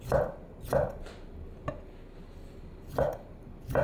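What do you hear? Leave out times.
Kitchen knife slicing bamboo shoot on a wooden cutting board: about eight separate cuts, each a sharp knock of the blade on the board.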